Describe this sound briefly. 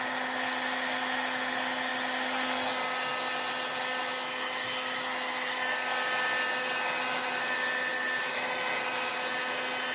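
Handheld craft heat gun running steadily, its fan blowing hot air with a steady whine over a rush of air, drying wet watercolor paint on paper.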